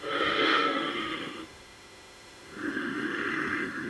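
A woman breathing audibly, two long breaths paced with an abdominal exercise: a louder one just after the start lasting over a second, then a softer one near the end.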